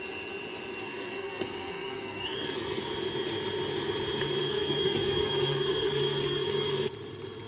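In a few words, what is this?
stand mixer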